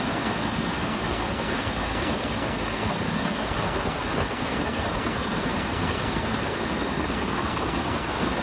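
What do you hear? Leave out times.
Helicopter rotor and turbine noise from an H-60 Seahawk-type navy helicopter in flight.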